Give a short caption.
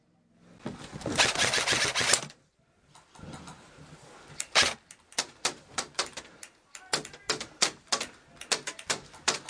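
Airsoft electric guns firing full-auto bursts, a fast clicking rattle. It comes in repeated volleys.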